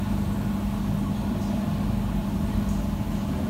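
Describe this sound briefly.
Steady mechanical hum with one low droning pitch over a constant rumble, the running noise of kitchen machinery.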